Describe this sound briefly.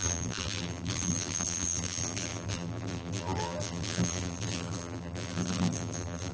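Two small dogs playing on a hardwood floor: scattered clicks and taps of paws and claws, with collar tags jingling now and then, over a steady low hum.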